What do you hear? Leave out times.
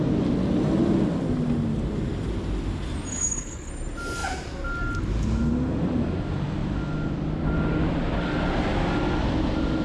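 Garbage truck engine running and repeatedly revving up and down.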